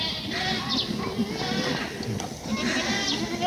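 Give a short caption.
A herd of black goats bleating over and over, one call after another, a dozen or so calls of different pitches.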